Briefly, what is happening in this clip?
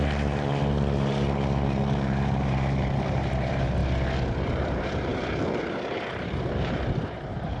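Piston engines and propellers of vintage biplanes flying low past, running steadily.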